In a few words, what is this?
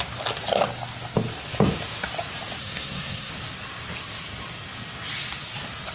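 dishes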